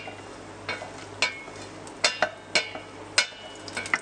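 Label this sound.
stirring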